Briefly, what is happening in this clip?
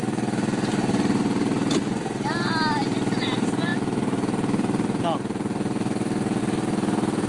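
A go-kart's small engine running steadily at a constant speed, with a fast, even pulsing.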